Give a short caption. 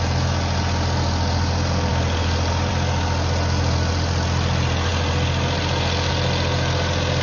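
Massey Ferguson 9500 tractor's diesel engine running steadily as it pulls a three-bottom reversible mould board plough through the soil.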